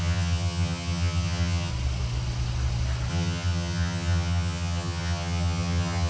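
Steady low rumble with a faint even hiss: outdoor background hum.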